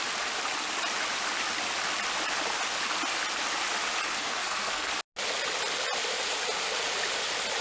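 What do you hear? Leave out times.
Small waterfall on Duck Creek splashing steadily over stepped limestone ledges at low flow.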